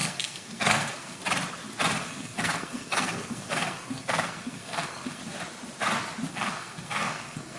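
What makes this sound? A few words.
horse hooves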